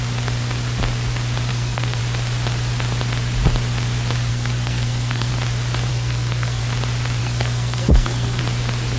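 Steady low hum and hiss of an old film soundtrack with faint crackle, broken by two short low thumps about four and eight seconds in.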